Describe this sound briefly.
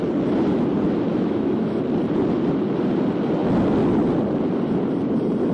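Steady rush of airflow buffeting the microphone of a camera mounted on a hang glider in flight at about 42 km/h airspeed, an even, unbroken roar with no pauses.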